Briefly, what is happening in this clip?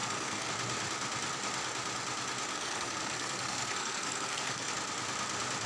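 A 17-head computerised embroidery machine with sequin attachments running and stitching: a steady, dense mechanical noise with a constant whining tone.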